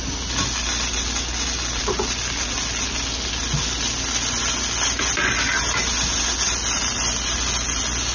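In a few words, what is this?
frying pan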